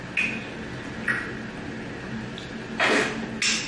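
Eating sounds from fufu with okra soup eaten by hand: a few short wet mouth smacks and slurps, the loudest and longest about three seconds in, followed at once by another.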